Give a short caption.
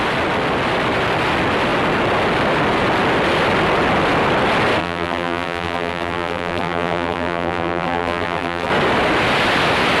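Loud, steady rush of wind and road noise from a vehicle moving through a road tunnel.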